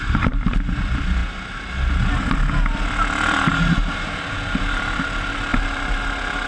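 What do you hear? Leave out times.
PGO off-road buggy's engine running under way, its revs rising and falling, with the chassis rattling and knocking over the bumps of the track.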